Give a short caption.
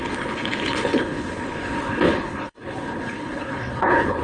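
Hot water dispenser trickling a thin stream of water into a mug of dry instant noodles, with a couple of small clicks.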